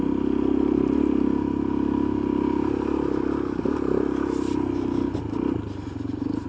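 Suzuki DR-Z400S single-cylinder four-stroke engine running steadily under way. The engine note softens and drops about five and a half seconds in, as when the throttle is eased off.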